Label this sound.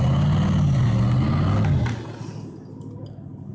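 falling tree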